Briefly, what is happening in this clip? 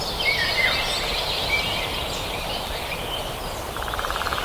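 Woodpecker drumming in a forest.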